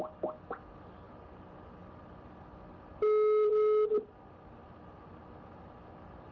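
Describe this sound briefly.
Telephone call audio.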